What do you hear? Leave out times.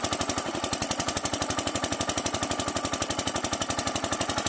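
A Topland 5 hp single-cylinder diesel pump-set engine catches after hand cranking.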